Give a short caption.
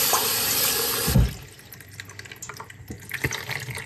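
Kitchen tap running a steady stream of water onto raw minced meat in a cloth-lined strainer in a steel sink.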